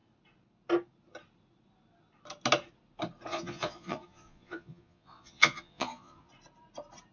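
Scattered light clicks and taps, about a dozen with gaps between them, as cloth pieces and scissors are handled on the bed of a sewing machine.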